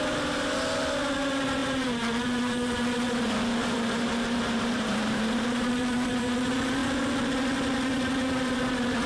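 Racing quadcopter's four 2204 2300kv brushless motors spinning 5045 props on a 4S battery: a steady, loud buzzing whine. Its pitch dips slightly about one and a half seconds in, then holds level.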